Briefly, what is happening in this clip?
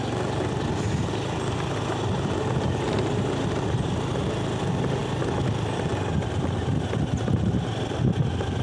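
Motorcycle engine running steadily while riding.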